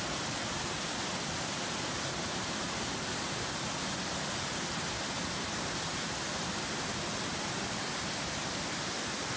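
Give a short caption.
Waterfall on the Sand River, whitewater cascading over rock ledges: a steady rush of water.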